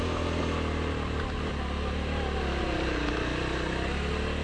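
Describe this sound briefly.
AKT TT DS 200 dual-sport motorcycle's single-cylinder engine running under way, its revs rising and falling with the throttle.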